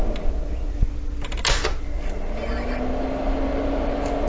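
A vintage PC tower switched on with a click of its front power switch, then a low motor hum rising in pitch as the machine spins up and settles to a steady tone.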